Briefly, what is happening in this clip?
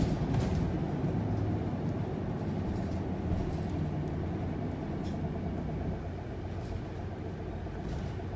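Interior running sound of an Isuzu Erga city bus (PKG-LV234L2), its straight-six diesel droning low under steady tyre and road noise as it drives along.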